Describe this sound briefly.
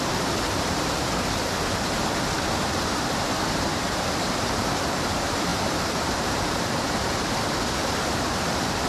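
Steady rush of moving creek water.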